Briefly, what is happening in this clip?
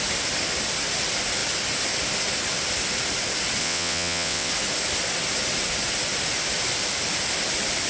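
Steady rushing of a waterfall pouring over rock ledges.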